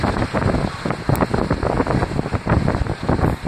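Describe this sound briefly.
Wind buffeting the microphone in irregular gusts on a moving train, covering the noise of the train's running.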